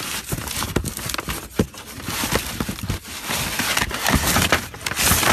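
Fireworks packages being rummaged and pulled out of a cardboard box: irregular knocks and thumps of cardboard boxes against each other, with rustling of the packaging.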